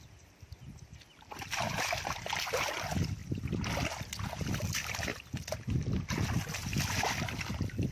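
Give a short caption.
Irregular sloshing, splashing and squelching of bare feet and hands working in shallow muddy water.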